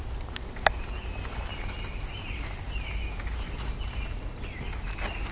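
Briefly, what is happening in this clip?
Seven-week-old Labrador puppies playing on wood chips: paws scuffling and rustling, with scattered sharp clicks and knocks as they tug and bat at hanging plastic toys and chains, over a low steady rumble.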